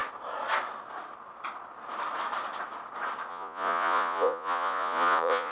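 Rope of a home-made bicycle pulley hoist, a double and a single pulley, being pulled by hand, rasping through the pulley blocks in uneven pulls; loudest about five seconds in.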